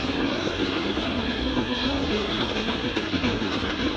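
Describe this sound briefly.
Norfolk Southern mixed freight train's cars rolling past on steel wheels, a steady, unbroken noise of wheels on rail.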